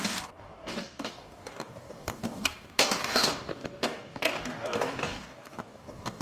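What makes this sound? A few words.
skateboard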